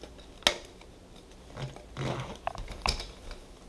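Light clicks and taps from a Makita backpack vacuum's corrugated plastic hose being handled: one sharp click about two-thirds of a second in, then a few softer taps near the end.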